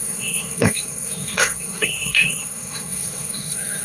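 Three short, sharp clicks about a second apart as hands work a glue stick and a paper flower, gluing its petals together, over faint room noise.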